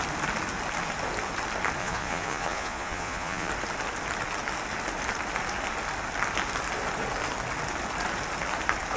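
Steady rain, an even wash of noise dotted with many small scattered drop ticks.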